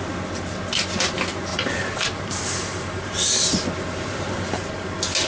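Paper yen banknotes being handled and laid down on a desk mat: a few sharp crisp paper clicks and two short rustles.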